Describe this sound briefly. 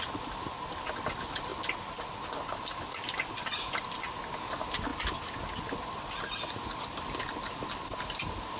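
Two European badgers eating peanuts, rice and fish from a plastic tray: irregular crisp crunches and clicks as they chew nuts and push them about. A steady faint hum runs beneath.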